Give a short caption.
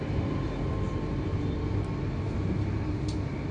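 Cabin noise of an 8520 class DART electric multiple unit under way: a steady low rumble of wheels on the rails.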